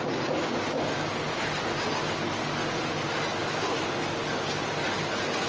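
Electric cotton candy machine running, its spinning head turning out sugar floss, with a steady motor hum and rattle.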